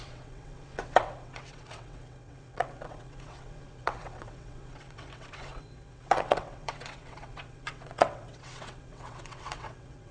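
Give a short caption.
Eggs being handled out of a plastic egg carton and set into a clear plastic egg container on a stone countertop.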